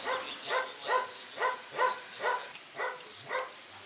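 A dog barking eight times in a steady run, about two barks a second.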